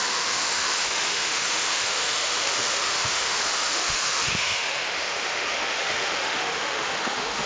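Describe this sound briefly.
A small mountain waterfall rushing over rocks close to the microphone, a loud, steady rush of water.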